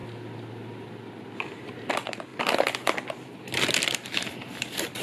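A brown paper bag crinkling and rustling as a hand rummages inside it, starting about two seconds in and going on in irregular crackly bursts.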